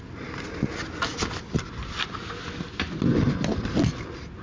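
Handling noise while climbing up rock: a hand-held camera jostled against clothing, with clothes rustling and scattered irregular clicks and knocks, a few heavier knocks between about three and four seconds in.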